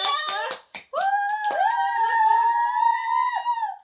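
Girls' voices laughing, with a few sharp hand claps, then from about a second in a long, high-pitched held vocal 'aaah' that lasts nearly three seconds.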